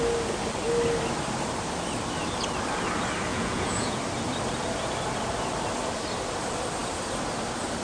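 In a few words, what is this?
quail chicks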